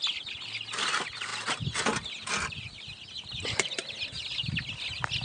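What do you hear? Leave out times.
A flock of young chickens peeping continuously while they feed, with a few short bursts of wing flapping.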